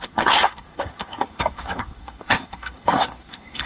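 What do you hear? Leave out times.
Bolts and parts of an R2-D2 droid's body and leg mount being handled: scattered clicks and knocks.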